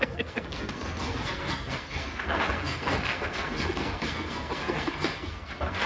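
Two dogs running and tussling in play, their paws thudding and scrabbling on the floor in quick, irregular patters, with a few short low sounds from the dogs.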